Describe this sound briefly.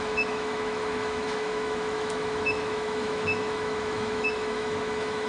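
808nm diode laser hair-removal machine running with its cooling switched on, a steady mid-pitched hum, while its touchscreen gives several short high beeps as buttons are pressed.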